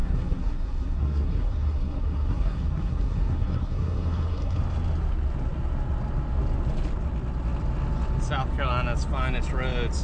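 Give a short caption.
Classic Mini's engine and road noise heard from inside the cabin while driving: a steady low drone.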